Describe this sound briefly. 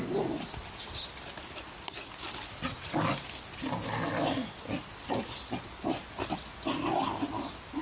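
Two dogs play-fighting, giving short bursts of growling and barking.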